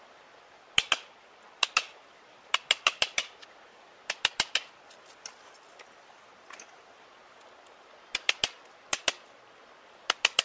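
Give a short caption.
Wooden mallet striking a chisel as it cuts into the trunk of a standing tree, in quick runs of two to five sharp taps with short pauses between.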